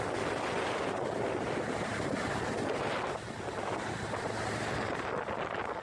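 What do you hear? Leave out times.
Motorboat running at speed, with wind buffeting the microphone over the rush of water in the wake.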